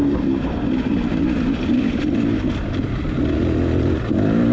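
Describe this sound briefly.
Off-road dirt bike engine being ridden along a trail, its pitch rising and falling over and over as the rider opens and closes the throttle and shifts.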